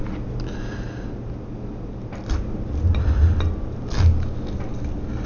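Knife and fork scraping and clicking against a plate while cutting a piece of cooked chicken, with a few sharp clicks and dull knocks in the second half.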